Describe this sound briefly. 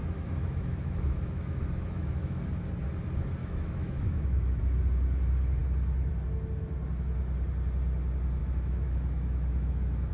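Dennis Trident double-decker bus's diesel engine and Voith automatic gearbox heard from inside the moving bus. The deep engine drone rises and drops in steps several times as the bus pulls and eases off.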